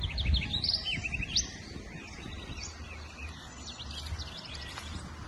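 Small birds chirping in quick runs of short, high chirps, the first about half a second in and another around three and a half seconds in, over a low, uneven rumble.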